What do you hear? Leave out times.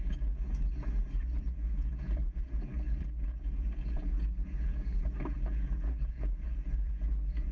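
Off-road vehicle's engine running steadily at low speed while crawling over a rocky trail, with a heavy low rumble and frequent short knocks and rattles from the tyres and body over the rocks.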